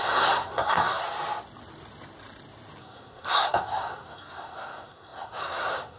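Pandesal bread rolls being handled and pressed down on a plastic plate: three bouts of rubbing and scraping. The first is the loudest and has a sharp click in it about a second in.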